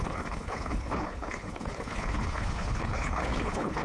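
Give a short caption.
Electric mountain bike descending a rough forest trail at speed: a continuous rumble of wind on the microphone, mixed with the tyres crunching over dirt and stones and many small knocks and rattles from the bike over bumps.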